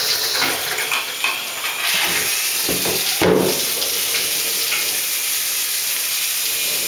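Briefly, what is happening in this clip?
Water running steadily into a bathtub while a wet Sheltie is washed.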